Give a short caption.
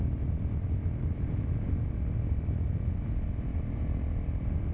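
Honda CRF250L's single-cylinder four-stroke engine running while riding along a gravel road, heard from the rider's seat with steady wind and tyre noise.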